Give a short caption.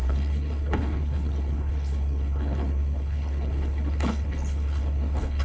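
Boat engine running under way.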